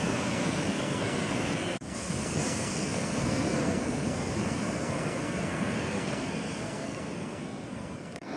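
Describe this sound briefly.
Heavy shorebreak surf: big waves pitching and crashing, with a deep, steady rushing of whitewater.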